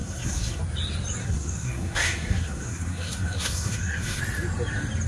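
Outdoor ambience: short, high, trilling chirps repeating about once a second over a steady low rumble, with a couple of faint clicks.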